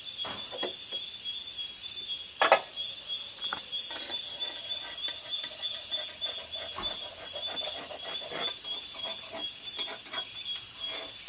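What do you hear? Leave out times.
A utensil clinking and scraping against a hopper pan as a hopper is cooked and lifted out.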